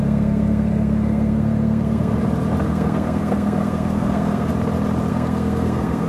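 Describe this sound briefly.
Motorcycle rickshaw's small engine running steadily as it drives along, heard from a passenger seat.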